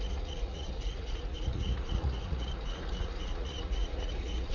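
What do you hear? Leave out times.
Bicycle drivetrain with an over-tightened chain, making a rapid, regular high chirping as the pedals turn. Under it runs a steady low rumble of tyres and wind.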